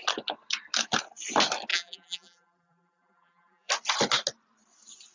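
Handling noise close to the microphone: a quick run of clicks and knocks with a brief rustle for about two and a half seconds, then a second short cluster of knocks about three and a half seconds in.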